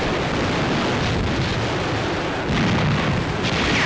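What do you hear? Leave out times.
Heavy artillery guns firing in a barrage.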